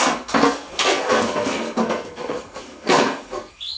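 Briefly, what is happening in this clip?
A German shepherd puppy playing on a laundry hamper among his toys.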